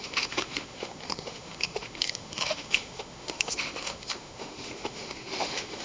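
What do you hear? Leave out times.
A person chewing and biting crunchy food, with irregular crisp crunches and mouth sounds.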